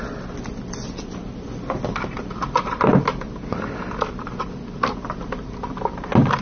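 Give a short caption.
Scattered clicks and knocks of a 60% mechanical keyboard being picked up and tilted in the hands.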